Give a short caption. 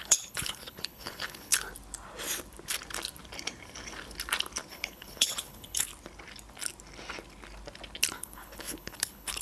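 Close-miked eating of instant noodles: chewing and slurping forkfuls, with many irregular wet mouth clicks.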